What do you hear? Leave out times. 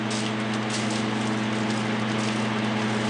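Steady electric motor hum, like a running fan.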